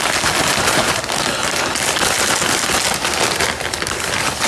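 Plastic zip-top bag crinkling and rustling as fish pieces are worked around inside it to coat them in seasoned cornmeal, an irregular crackle of many small crinkles.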